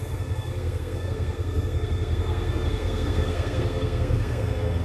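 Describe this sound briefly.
State Railway of Thailand diesel locomotive running a passenger train slowly into the platform, its low engine and wheel rumble growing louder as it draws alongside.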